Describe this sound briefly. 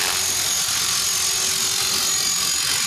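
Align T-Rex 450 electric RC helicopter in flight: a steady high whine from its motor and gears over the whir of the rotor blades, wavering slightly in pitch as the pilot works the throttle. A ticking comes from a very slightly bent main shaft.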